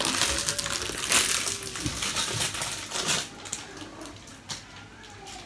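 Thin plastic wrapper crinkling as it is handled and pulled at, stopping about three and a half seconds in.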